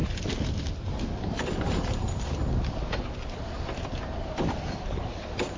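Wind buffeting the microphone in an uneven low rumble, with scattered sharp clicks and knocks.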